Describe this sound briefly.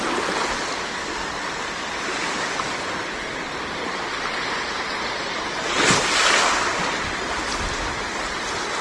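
Small waves washing and breaking at a pebbly shoreline, with wind buffeting the microphone.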